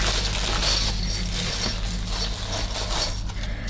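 A chunky linked gold chain necklace clinking and rattling as it is handled, a run of small metallic clinks.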